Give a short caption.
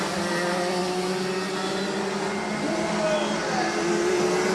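Rotax Junior Max 125 cc two-stroke kart engines racing, their pitch rising and falling as the karts accelerate and slow through the corners.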